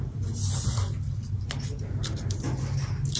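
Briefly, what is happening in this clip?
Scattered paper rustles, crackles and light taps from hands handling a folded origami paper bookmark and pressing small paper spots onto it with glue dots. A faint low hum runs underneath.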